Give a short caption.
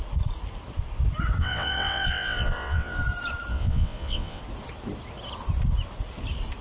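Cattle hooves thudding unevenly through soft mud as a herd walks past.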